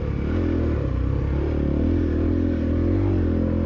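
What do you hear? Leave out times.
Dirt bike engine running hard on a trail ride, its pitch rising and falling constantly as the throttle opens and closes.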